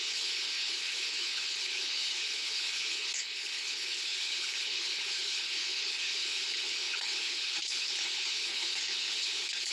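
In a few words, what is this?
hiss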